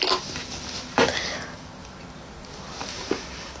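Plastic cap being pulled off a sunscreen bottle: two sharp clicks in the first second and a half, then faint handling of the bottle.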